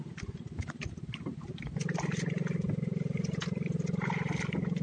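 Small engine running steadily, a low pulsing hum that gets louder about two seconds in. Over it come light clicks and snaps of malunggay stems being stripped by hand.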